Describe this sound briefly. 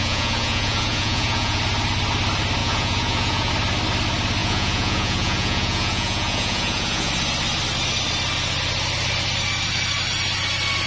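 Large band sawmill running steadily, belt-driven by a stationary engine, as a log on the carriage is fed through the blade.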